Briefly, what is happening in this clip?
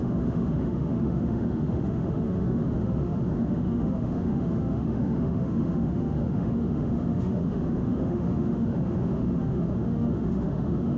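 Steady deep cabin roar of an Airbus A330-900neo at cruise: its Rolls-Royce Trent 7000 engines and the airflow over the fuselage, heard from inside the cabin.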